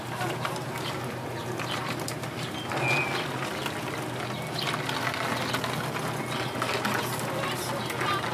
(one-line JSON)
{"title": "Lithuania - Middle of the Harbour", "date": "2016-07-26 18:05:00", "description": "Recordist: Saso Puckovski\nDescription: Middle of the harbour between a restaurant and a crane. Harbour bell, wooden boats crackling and tourists passing by. Recorded with ZOOM H2N Handy Recorder.", "latitude": "55.30", "longitude": "21.01", "timezone": "Europe/Vilnius"}